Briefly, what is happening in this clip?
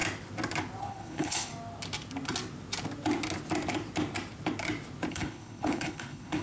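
Small screwdriver turning screws into the plastic base of a Microsoft IntelliMouse Optical.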